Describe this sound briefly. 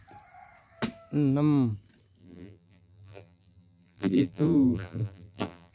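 Insects droning steadily at a high pitch, with a few sharp knocks as a dodos, an oil-palm harvesting chisel on a long pole, is jabbed into the frond bases of a palm.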